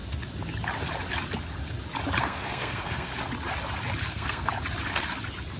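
Shallow pond water sloshing and splashing lightly as people wade and move their hands in it, with scattered small splashes over a steady outdoor hiss.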